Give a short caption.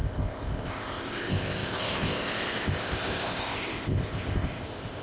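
Automatic tunnel car wash heard from inside the car.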